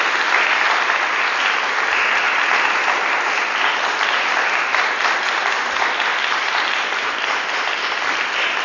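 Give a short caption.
Audience applauding.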